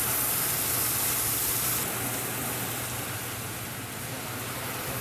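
Butterflied striped bass sizzling skin-down on a very hot steel plancha over a wood and charcoal fire: a loud, steady hiss that eases a little about two seconds in.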